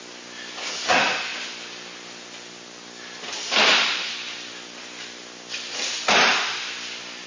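Three hard shin kicks slamming into a large kick shield, about two and a half seconds apart, each impact with a short ringing tail.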